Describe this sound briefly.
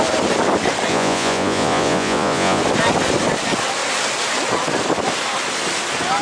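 Steady rush of wind buffeting the microphone and water washing past the hull of a boat under way.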